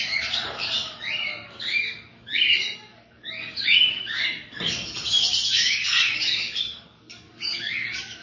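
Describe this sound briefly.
Cockatiels in an aviary chirping and squawking, many short calls overlapping without a break.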